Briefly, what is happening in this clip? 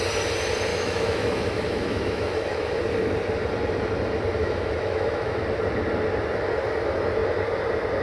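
060-EA class electric locomotive hauling a passenger train slowly into the station, a steady hum growing louder as it approaches.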